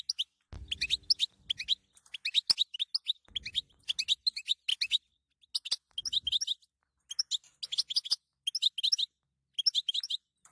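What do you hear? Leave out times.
European goldfinch twittering: rapid high chirps in short clusters, following one another almost without pause.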